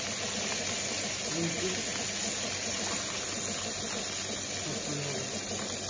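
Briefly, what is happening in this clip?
Fish fillets frying in hot fat in a pan, a steady sizzle.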